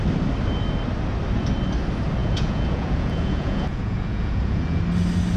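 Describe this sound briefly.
Heavy diesel engines of a wheel loader and a truck running steadily.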